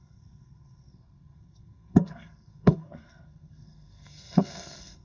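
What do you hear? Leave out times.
Sharp metallic clinks from a small metal bowl being knocked on a wooden table.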